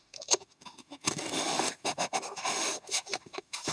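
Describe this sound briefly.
Cardstock being handled and pressed into place by hand, paper scratching and scraping in several short bouts after a few light clicks.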